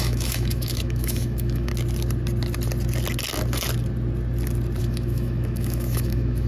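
Foil wrapper of a Pokémon trading-card booster pack being torn open and crinkled, with a burst of tearing at the start and another crinkling rustle about three seconds in as the cards come out. A steady low hum runs underneath.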